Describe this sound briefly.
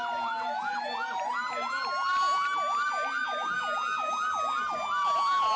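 Several fire engine sirens wailing at once, their pitches rising and falling out of step with each other.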